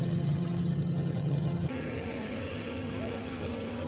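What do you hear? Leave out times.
Garden modified pulling tractor engine running hard.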